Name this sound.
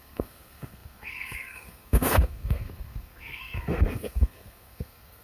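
cat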